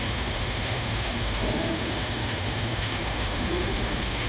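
Beef steak sizzling steadily in a hot frying pan as butter melts on top of it.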